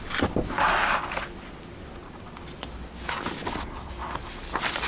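A paper document being handled: a few light knocks and clicks, then a brief rustle about a second in, with more small clicks later.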